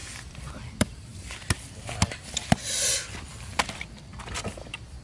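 Footsteps in sandals on dry grass and sandy ground, with several sharp clicks and a short louder rustle about three seconds in.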